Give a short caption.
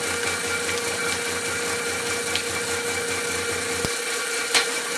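Homemade plastic shredder running steadily, driven by a half-horsepower electric motor through a bicycle chain and worm-gear reducer, with a constant hum and whine as it chews up a plastic bottle.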